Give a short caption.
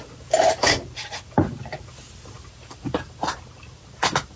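Small hard craft supplies clicking and knocking together as they are rummaged through and set down on a desk: a string of separate, irregular knocks.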